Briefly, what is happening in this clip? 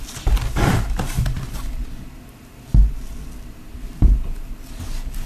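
Handling noise from a large, heavy sealed trading-card box being held up and shifted about: rustling and dull knocks.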